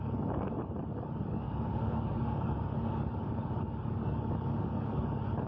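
Engine running with the electric radiator cooling fans on, a steady whir over a low hum. The fans are running because the AC pressure transducer is unplugged, which puts 5 volts on its signal wire.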